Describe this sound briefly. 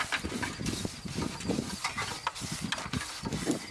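Hand tools clicking and knocking irregularly as copper ground wire is cut and fastened with wire cutters and crimpers, with low thuds in between.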